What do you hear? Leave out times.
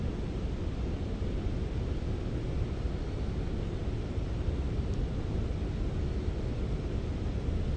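A steady rushing noise, heaviest in the low end.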